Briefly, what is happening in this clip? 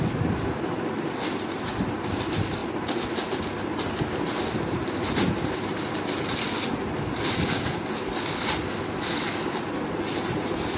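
Thin clear plastic packaging crinkling and crackling as hands handle a bagged fuzzy toy chick and work the bag open, with many quick sharp crackles throughout.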